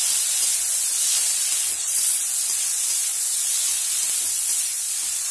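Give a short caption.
Chopped onions, tomatoes and spices sizzling in hot oil in a metal kadhai, a steady hiss, while being stirred and tossed with a slotted metal spoon.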